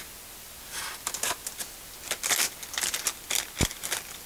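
Clear plastic parts bag crinkling and rustling as it is handled, in a run of short, quiet rustles, with one soft thump a little before the end.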